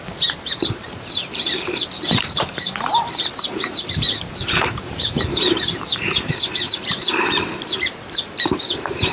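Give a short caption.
A colony of baya weavers chattering: many overlapping rapid runs of short, high-pitched chirps and trills. A few sharp clicks come in between.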